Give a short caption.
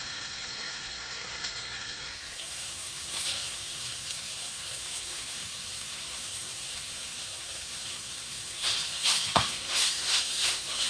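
Onion, ginger-garlic paste and shredded chicken sizzling in oil in a nonstick frying pan, with a spoon stirring and scraping against the pan.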